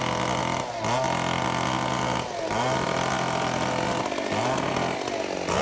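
Two-stroke chainsaw cutting up a fallen rain-tree branch, its engine note dipping and recovering every second and a half or so.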